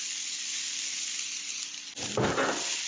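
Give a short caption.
Steak fat sizzling steadily in a hot carbon steel skillet as the steak sears.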